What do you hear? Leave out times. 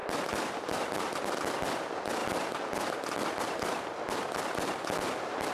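Ten Helios Reno consumer firework batteries, each lit at both fuses, firing together: a dense, unbroken run of launches and crackling bursts.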